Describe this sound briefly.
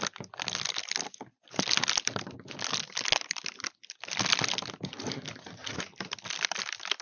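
A paper lantern and a tinsel garland being rubbed and crinkled right against a binaural microphone, making dense, irregular crackling and rustling in stretches with short pauses.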